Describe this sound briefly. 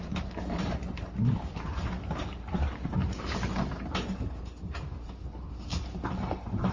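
A dog chewing and gnawing a large, partially frozen chunk of raw meat: irregular crunches and clicks of teeth working the meat and bone.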